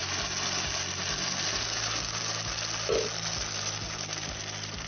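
Blended fresh-corn batter sizzling in hot fat in a pan, a steady hiss as it starts to cook, with one short louder sound about three seconds in.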